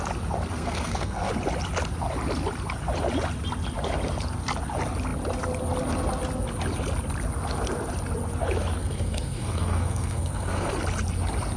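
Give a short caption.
Shallow floodwater sloshing and splashing in irregular strokes as someone wades through it.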